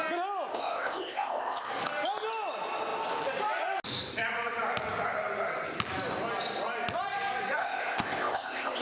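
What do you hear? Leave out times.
Live court sound of an indoor basketball game, echoing in a large gym: the ball bouncing on the hardwood, sneakers squeaking in short chirps, and players' voices calling out.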